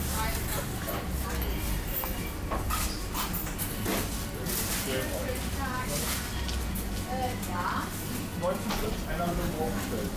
refrath, lustheide, supermarkt
mittags, betrieb an kasse im supermarkt
soundmap nrw - social ambiences - sound in public spaces - in & outdoor nearfield recordings